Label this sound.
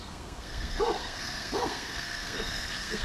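dog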